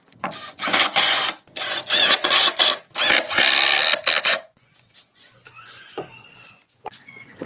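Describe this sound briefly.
Wooden boards and tools being handled on a workbench: scattered sharp knocks and taps.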